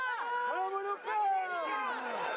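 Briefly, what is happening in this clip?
Several men shouting and yelling over one another in long, drawn-out cries, urging on racing greyhounds.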